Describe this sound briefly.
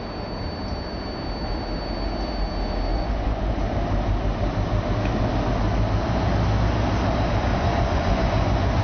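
Class 60 diesel locomotive hauling a freight train past at speed.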